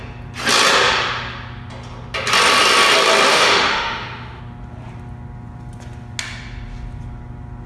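Cordless drill-driver run in two bursts, the second longer, driving fasteners into the aluminium frame; a short sharp clack about six seconds in.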